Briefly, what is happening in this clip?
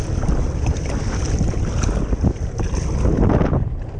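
Strong wind buffeting the microphone as a kayak is paddled through choppy sea, with the paddle blades and waves splashing against the hull.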